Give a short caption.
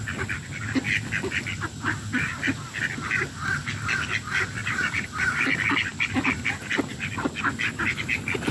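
Ducks and Canada geese calling while they feed.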